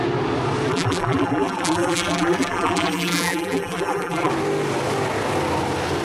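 A field of dirt-track modified race cars' V8 engines running together at racing speed, several engine tones rising and falling as the drivers get on and off the throttle through the turns.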